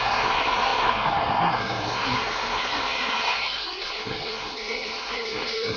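Electric angle grinder grinding the steel of a car body for about the first half, a dense grinding noise. It is then lifted off the metal and runs free with a steady whine that rises briefly at first, with a few light knocks.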